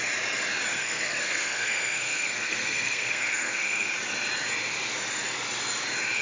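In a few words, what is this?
vacuum cleaner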